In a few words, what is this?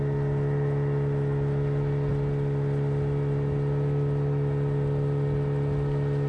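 boat engine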